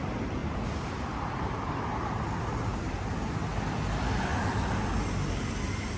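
City street traffic: a steady rumble of road vehicles, swelling slightly as one passes about two-thirds of the way through.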